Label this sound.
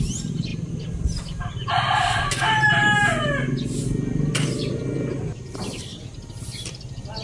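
rooster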